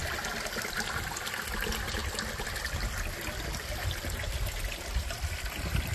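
Creek water trickling and splashing down between granite boulders in a small waterfall, a steady sound.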